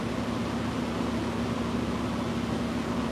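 A fan running steadily, a constant low hum under an even rushing of air.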